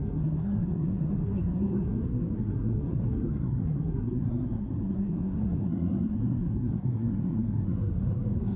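Steady car engine and road noise heard from inside the cabin of a moving car, a low drone that shifts slightly in pitch. There is a brief hiss about eight and a half seconds in.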